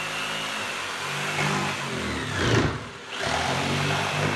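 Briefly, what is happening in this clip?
Corded Ryobi jigsaw cutting through plywood, its motor running in long stretches.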